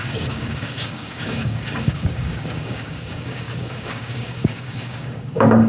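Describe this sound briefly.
Writing on a lecture board.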